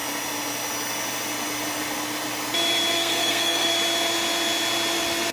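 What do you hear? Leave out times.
Electric air pump running steadily as it inflates an Intex air mattress.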